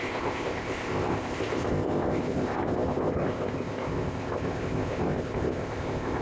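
Rough surf breaking and washing up a beach, mixed with strong gusty wind buffeting the microphone. It is a dense, rumbling rush that surges louder a few times, most strongly about two and a half seconds in and again near the end.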